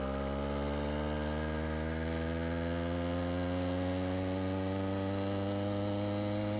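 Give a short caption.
Firestorm Zeda 80 two-stroke bicycle engine with a drilled exhaust cap, idling steadily.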